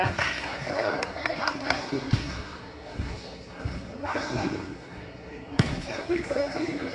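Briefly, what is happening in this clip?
Basketball bouncing on a hardwood gym floor, echoing in a large hall, over indistinct chatter of players and spectators.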